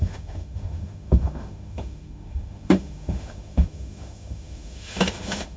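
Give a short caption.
Scattered light knocks, clicks and rustles of someone handling things in a small van interior, over a steady low hum.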